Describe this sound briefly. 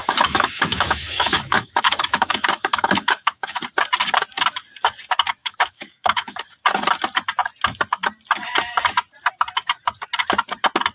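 Young poultry in a crate pecking at a feed dish and shuffling on a wire-mesh floor.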